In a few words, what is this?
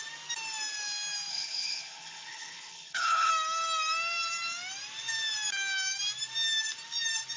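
power tool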